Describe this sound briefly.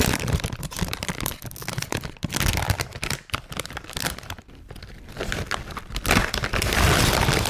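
Close-miked crunching and chewing of Lay's Classic potato chips.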